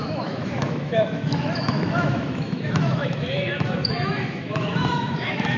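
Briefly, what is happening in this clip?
Basketball dribbled on a hardwood gym floor, its bounces mixed with players' indistinct shouts and voices, echoing in a large gymnasium.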